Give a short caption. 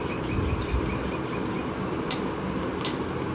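Steady background hum and rumble.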